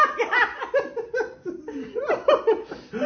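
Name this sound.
laughter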